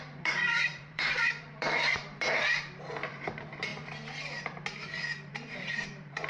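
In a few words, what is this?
spoon scraping pan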